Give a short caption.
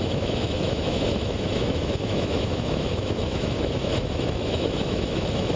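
A vehicle driving on a road.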